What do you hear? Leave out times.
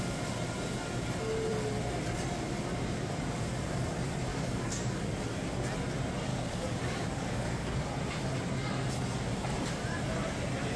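Busy supermarket ambience: indistinct chatter of a crowd over a steady low hum, with a few sharp knocks.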